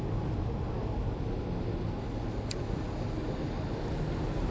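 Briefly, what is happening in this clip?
Steady low outdoor rumble.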